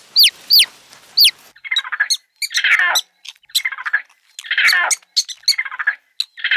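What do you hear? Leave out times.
Young chicks peeping.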